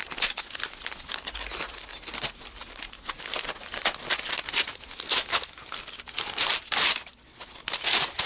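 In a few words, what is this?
packing paper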